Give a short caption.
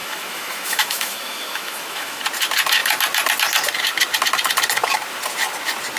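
Metal flying bracket on a speaker cabinet being handled.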